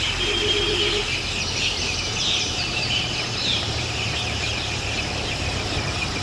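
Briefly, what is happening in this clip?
Forest ambience: many birds chirping and insects calling in a dense, continuous chorus.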